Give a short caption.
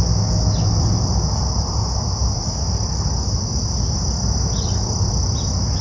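Steady chorus of crickets, a continuous high-pitched trill.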